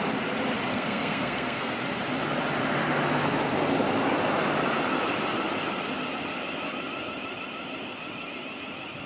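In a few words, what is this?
train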